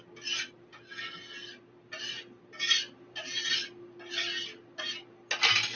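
Hands scraping and rubbing across a wooden butcher-block board in quick repeated strokes, about two a second, with the loudest strokes near the end.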